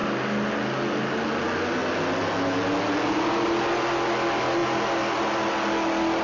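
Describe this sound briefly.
Modified pickup pulling truck's engine running hard at high revs under load as it drags a weight sled, loud and fairly steady in pitch.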